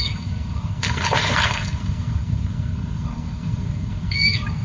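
A white bass thrown back into the river hits the water with a splash about a second in: a sharp slap, then a short spray of water. A short high call sounds twice, near the start and near the end, over a steady low rumble.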